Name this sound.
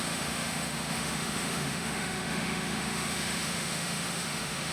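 sawmill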